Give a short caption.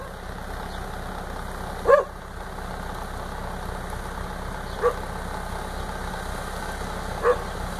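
A dog barking in short bursts.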